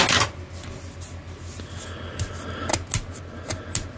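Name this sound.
coins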